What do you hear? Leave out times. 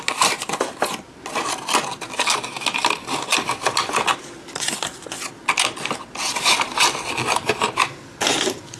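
Hands putting play money into the open plastic drawer of a toy cash register: irregular small plastic clicks, taps and rattles throughout.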